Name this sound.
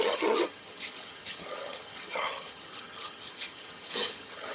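nose blowing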